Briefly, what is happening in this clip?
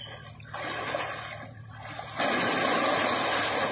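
Water spraying from a broken underground water pipe.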